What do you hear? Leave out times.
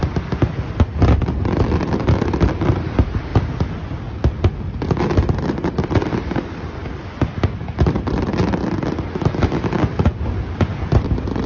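Fireworks finale: a dense, unbroken barrage of aerial shells launching and bursting, with rapid, overlapping bangs and no pause.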